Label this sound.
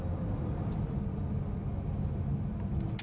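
car engine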